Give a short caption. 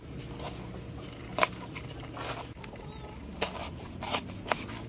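Knife cutting a peeled root into slices and strips on a wooden chopping board: single sharp chops and knocks at uneven intervals, over a steady low background.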